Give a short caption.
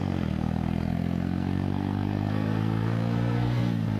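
Mutt Hilts 125's small single-cylinder engine idling.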